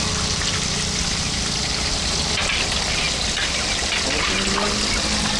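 A knife cutting dressed quail over a steel bowl: a few soft clicks and taps about halfway through, over a steady background hiss.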